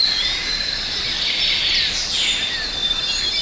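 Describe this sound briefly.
Several songbirds singing at once: overlapping chirps, trills and whistles, over a faint steady hiss. The chorus thins briefly a couple of times.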